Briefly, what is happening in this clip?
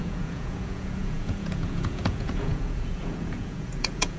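Low steady background rumble with a few sharp clicks.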